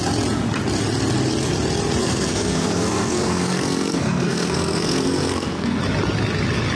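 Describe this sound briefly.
Several riding lawn tractor engines running at once, their pitches shifting up and down as they rev.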